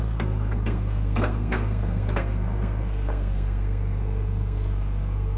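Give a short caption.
Hydraulic excavator's diesel engine running steadily, heard from the cab, as the bucket digs mud from a ditch, with a few short knocks now and then.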